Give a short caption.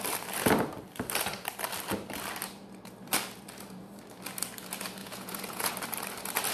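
Plastic wrapping crinkling and crackling in quick clicks as a small shawarma wrap is handled and rolled by hand.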